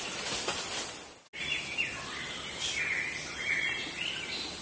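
Outdoor forest ambience with a steady high hiss. After an abrupt cut about one and a half seconds in, birds chirp with short, repeated calls.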